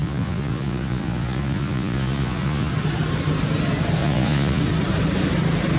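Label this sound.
background noise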